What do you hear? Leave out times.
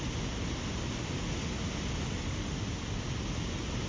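Water pouring over a low-head dam spillway: a loud, steady rush of falling water.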